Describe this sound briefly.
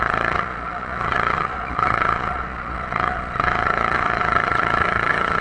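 Kart engine heard onboard, pulling hard with its note climbing steadily along a straight.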